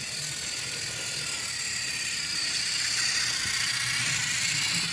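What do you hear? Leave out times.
Motorized Thomas & Friends Gordon toy engine running along blue plastic track: a steady motor-and-wheels sound that grows gradually louder as the engine draws near.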